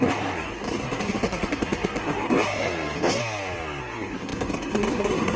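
Freestyle motocross dirt bike engine, heard from on the bike, blipped sharply four times in two quick pairs, each rev rising fast and then falling away as the throttle is rolled off, with a steadier lower running sound between and after.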